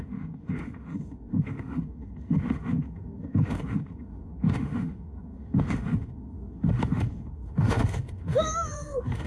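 Trampoline mat thumping under a barefoot jumper's landings, a regular bounce about once a second, with a short vocal cry about eight and a half seconds in.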